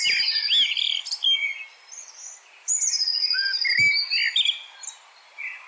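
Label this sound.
songbird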